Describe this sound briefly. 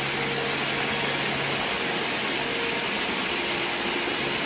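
Night rainforest ambience: a steady, high-pitched insect chorus over a background hiss.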